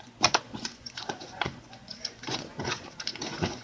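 Slime with beads mixed into it being squished and kneaded by hand, giving irregular small clicks and crackles.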